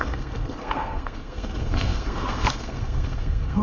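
Mountain bike rolling down a loose, stony singletrack: the tyres crunch over gravel and rocks, and the bike gives off irregular clicks and knocks as it rattles over the stones, over a steady low rumble. The sharpest knock comes just under three seconds in.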